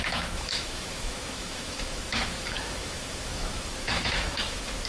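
Computer keyboard keys clicking faintly in a few short, sparse runs of keystrokes: slow typing.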